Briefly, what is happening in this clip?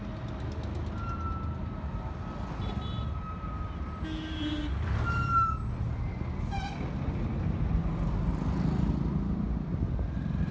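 Busy road traffic of cars and motorcycles passing close by: a steady engine rumble and tyre noise, with short horn toots here and there, over and over.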